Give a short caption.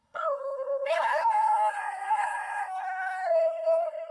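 Dog howling: four long drawn-out howls with short breaks between them. Each starts high, slides down in pitch.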